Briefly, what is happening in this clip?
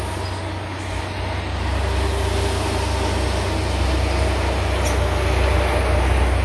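Distant jet engines of a Boeing 737-400 on final approach.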